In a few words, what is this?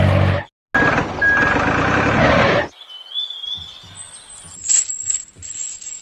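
tractor engine, chain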